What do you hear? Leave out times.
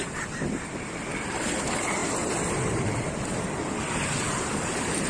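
Wind buffeting the microphone of a camera on a moving bicycle, a steady loud rush, with the engines of motorbikes and scooters in the traffic close by.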